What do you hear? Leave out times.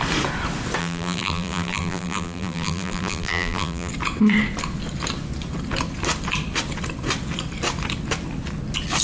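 Close-miked mouth sounds of eating spaghetti carbonara.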